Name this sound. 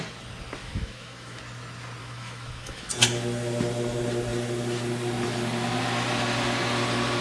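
TIG welder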